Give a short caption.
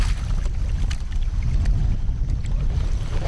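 Heavy wind rumble on the microphone, with water lapping and splashing around a person in the water. A few faint knocks come as a paddle blade is worked into an inflatable paddle float.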